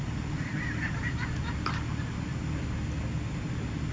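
A steady low rumble runs throughout. A few faint, short high calls come about a second in, and a single short click follows just before the two-second mark.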